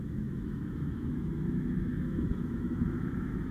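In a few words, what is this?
powerboat engine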